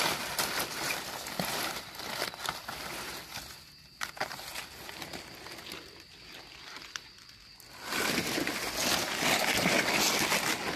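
Dry leaf litter and grass crackling and rustling as a mushroom is picked from the forest floor. It quietens in the middle, then grows louder with crunching footsteps through dry leaves near the end.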